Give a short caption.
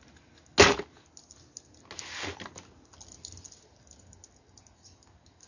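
Handling of a stainless folding multitool and its zippered leather pouch: scattered small metallic clicks and clinks.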